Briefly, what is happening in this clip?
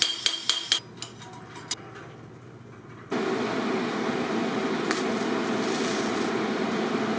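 Handheld angle grinder cutting a metal strip in short edited bursts of hissing, grating noise.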